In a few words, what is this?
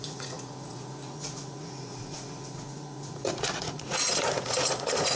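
dishes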